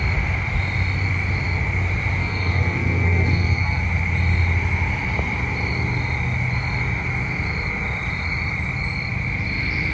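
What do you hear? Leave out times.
Evening insect chorus of crickets: a steady high trill with a higher call pulsing at a regular beat over it, and a low steady rumble underneath.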